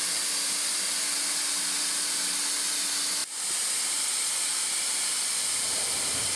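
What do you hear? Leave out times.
Hand-held hot air welding gun blowing a steady hiss as it heat-welds a seam in vinyl safety flooring, with a low hum underneath.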